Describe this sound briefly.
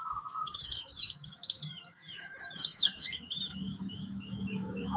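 Domestic canary singing in phrases of rapid high trills and lower, fast repeated rolling notes, broken by short pauses.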